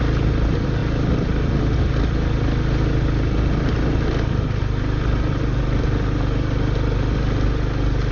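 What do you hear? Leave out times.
Motor scooter engine running steadily at low speed under a steady hiss of noise, while riding over a rocky dirt trail.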